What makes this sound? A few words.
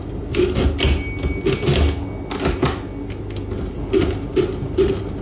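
mechanical calculator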